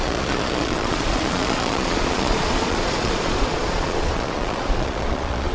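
Steady rush of a fast-flowing mountain creek, swelling a little louder midway, with a low rumble underneath.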